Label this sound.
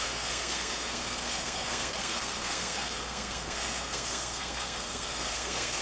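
deep fryer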